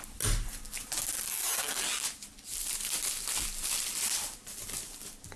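Plastic shrink wrap crinkling and tearing as it is pulled off a vinyl LP sleeve, with irregular crackles and a longer rustle about one and a half seconds in.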